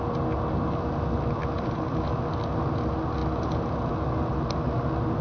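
Steady low rumble with a faint constant hum, over which a cat chewing dry kibble gives scattered small crunches.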